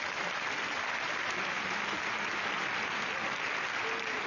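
Theatre audience applauding. The clapping swells over the first second and then holds steady.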